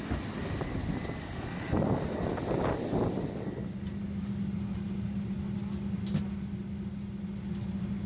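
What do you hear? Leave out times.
Vehicle engine noise.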